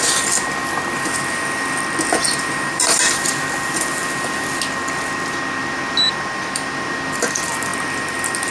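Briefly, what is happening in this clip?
A steel spoon clinking, knocking and scraping against a stainless steel cooking pot as masala paste and boiled chickpeas are stirred, in many short sharp strikes. A steady faint high hum runs underneath.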